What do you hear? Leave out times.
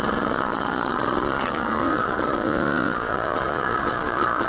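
1991 Honda CR500's two-stroke single-cylinder engine revving up and down as the dirt bike is ridden along a trail loop, its pitch repeatedly rising and falling.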